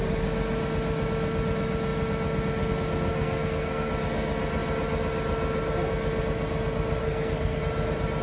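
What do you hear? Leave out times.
Tracked excavator's diesel engine running steadily with a strong steady high whine while it hoists the chain saw machine on its rail frame.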